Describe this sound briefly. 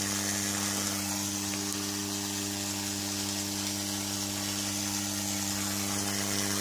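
Slayer-exciter Tesla coil running, its small spark discharge giving a steady buzz and hiss.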